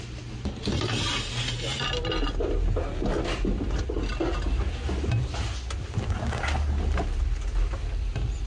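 Tortoises eating chopped zucchini and chicory leaves: crisp crunching bites and small clicks. The crunching comes in a dense run just after half a second in, then in scattered bites.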